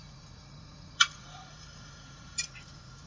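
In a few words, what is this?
click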